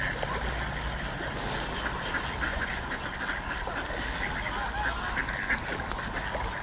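A flock of ducks quacking on a pond, many short calls overlapping continuously, over a steady low rumble.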